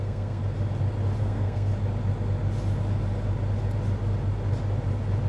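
A steady low hum of background noise that holds level and pitch without a break.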